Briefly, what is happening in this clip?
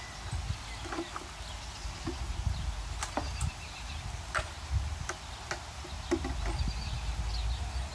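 Hammer driving a nail through a wooden cedar fence-picket birdhouse into a tree trunk. A few single taps come first.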